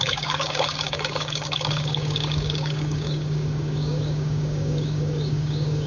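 Water trickling for about the first two seconds, then outdoor ambience: a low steady hum with short, rising bird chirps repeating every half second or so.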